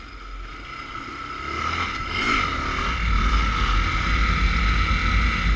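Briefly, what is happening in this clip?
Motorcycle engine pulled up hard into a wheelie, with heavy wind rumble on the handlebar camera's microphone.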